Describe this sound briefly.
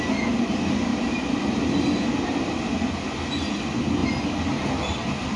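Folding-door Chu-Kuang express passenger carriage running on the line, heard from inside.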